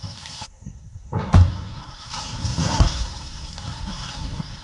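Explosive charges going off one by one in a rock quarry face: two sharp blasts about a second and a half apart, the first the louder, followed by a hiss of falling rock and debris.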